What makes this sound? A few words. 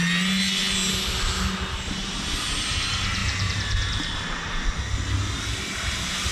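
RC airplane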